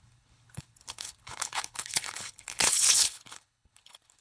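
Foil trading-card pack wrapper and cards rustling and crinkling as they are handled, in uneven bursts with the loudest crinkle about three seconds in.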